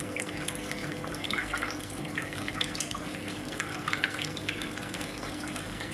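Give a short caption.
Small vivarium waterfall trickling and splashing down a rock wall.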